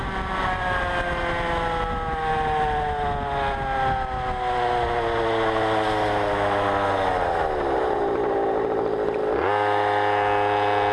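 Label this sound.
scooter engine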